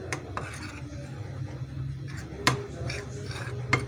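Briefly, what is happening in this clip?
Metal spoon stirring seasoned flour in a bowl: soft scraping with several irregular light clinks of the spoon against the bowl.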